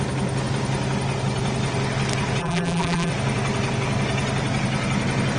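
Tatra T148's air-cooled V8 diesel idling steadily in neutral, freshly started, heard from inside the cab.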